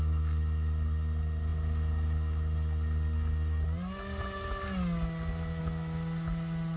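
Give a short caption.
Radio-controlled Swamp Dawg model airboat's motor and propeller running steadily, heard from on board.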